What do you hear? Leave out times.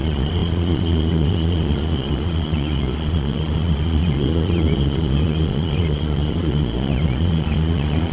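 Outdoor ambience at dusk: a steady low rumble under a steady high-pitched trill from insects or frogs.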